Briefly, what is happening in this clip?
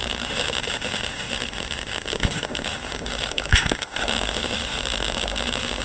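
Underwater sound from a towed underwater camera.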